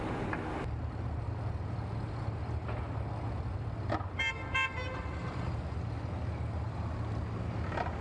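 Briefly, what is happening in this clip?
Bass boat outboard motor idling low and steady as the boat creeps in to the dock.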